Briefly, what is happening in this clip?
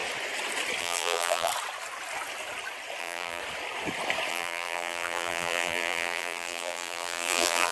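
Ocean waves breaking and washing over a rocky shore: a continuous rush and gurgle of water that swells with each wave.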